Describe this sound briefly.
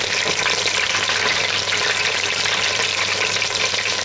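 Two battered fish fillets deep-frying in a large pot of hot oil: a steady, dense sizzling and crackling, with a steady low hum beneath.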